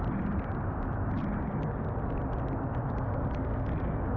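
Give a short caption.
Constant loud rush of wind on the microphone and water against the hull of a boat running at speed through choppy sea, with irregular sharp crackles of spray and chop.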